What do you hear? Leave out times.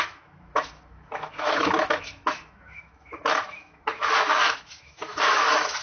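Soft grass broom sweeping fallen fruit and leaves across concrete into a dustpan.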